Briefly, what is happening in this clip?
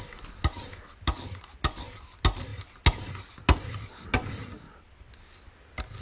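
Wicked Edge guided sharpener's hand-held paddles stroking along the edge of a clamped Japanese carbon-steel knife.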